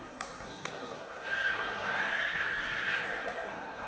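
A table tennis ball clicks sharply twice, off bat and table, in the first second. From about one and a half seconds in, a loud voice rises above the background chatter of the hall and holds for about a second and a half.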